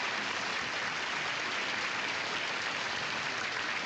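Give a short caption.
A large audience applauding, steady and unbroken.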